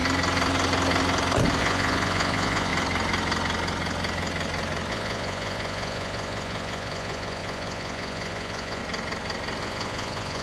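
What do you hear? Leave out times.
Isuzu Elf truck's engine idling steadily.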